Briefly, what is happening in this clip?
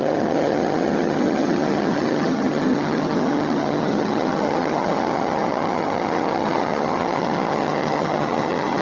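GB Railfreight Class 92 electric locomotive and a long train of empty car-carrier wagons passing close by, the steel wheels rolling along the rails.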